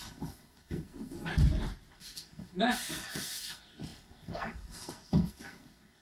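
A person in a judogi rolling sideways over the shoulders on a wooden floor. The body lands with a heavy thud about a second in, with a shorter thump near the end and cloth rustling against the boards in between.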